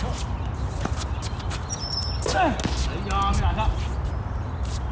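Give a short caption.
Tennis ball struck by rackets in a doubles rally on a hard court.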